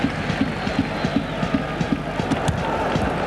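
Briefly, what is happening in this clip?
Football stadium crowd ambience at a low level: a steady hubbub of many voices with many quick, irregular taps running through it.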